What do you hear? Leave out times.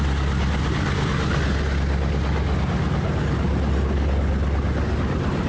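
River cruise boat's engine running with a steady low drone, under a rushing wash of noise.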